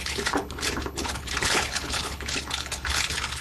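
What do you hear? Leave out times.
Crinkly plastic blind-bag wrapper rustling and tearing as it is pulled open, with many small clicks of hard plastic toy pieces being handled.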